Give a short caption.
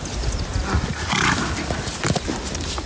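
Wild ponies grazing close by, mostly quiet.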